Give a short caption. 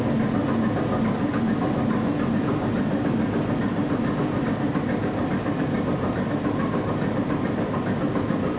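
Large inline multi-cylinder marine diesel engine of a stern-wheel passenger ship, running loudly and steadily at constant speed with an even mechanical clatter.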